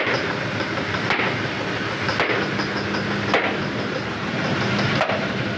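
Rice mill machinery running: a steady loud mechanical clatter over a low hum, with a knock about once a second.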